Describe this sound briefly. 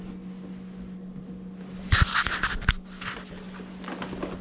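Two light knocks.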